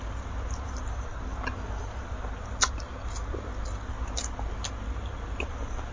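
Close-miked chewing of a mouthful of spicy balado food and rice, with wet mouth clicks and smacks scattered through; the sharpest smacks come about three seconds in and again about a second and a half later.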